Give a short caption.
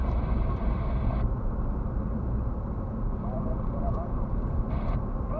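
Car driving along a road, heard from inside the cabin: a steady low rumble of engine and tyres.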